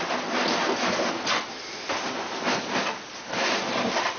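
Cardboard scraping and rubbing in a few short strokes as a cardboard display body is pushed down into its cardboard base.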